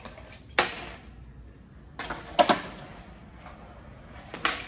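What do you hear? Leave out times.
Skateboard cracking against a concrete floor again and again as tricks are tried: about a dozen sharp cracks, several in quick pairs, each with a short echo.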